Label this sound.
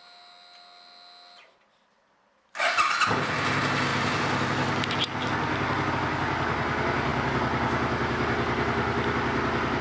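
motorcycle engine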